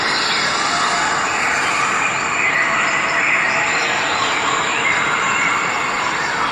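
Water splashing and sloshing out of a plastic tub as a baby elephant thrashes in it, spilling over the rim onto a concrete floor in a steady rush that swells briefly midway.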